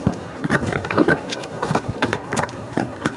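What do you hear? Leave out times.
Plastic 3D-printer filament spools knocking and clattering as they are handled and set one after another onto a wall-mounted spool rack: a string of irregular clicks and knocks.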